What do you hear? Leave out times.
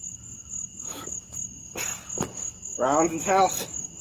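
Crickets chirping in a steady, pulsing high trill.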